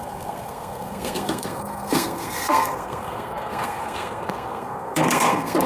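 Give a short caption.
Metal pizza peel knocking and scraping against a gas broiler pizza oven as the pizza is held under the burner and moved in and out.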